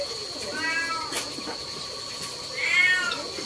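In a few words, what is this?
macaque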